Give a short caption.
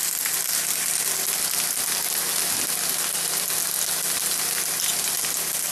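Pad thai noodles with chicken and shrimp sizzling in a hot nonstick pan, a steady crackle throughout.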